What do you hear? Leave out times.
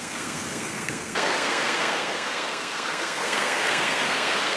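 Sea surf breaking and washing up a sandy beach, swelling and ebbing with each wave.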